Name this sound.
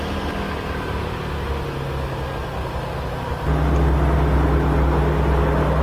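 vehicle engine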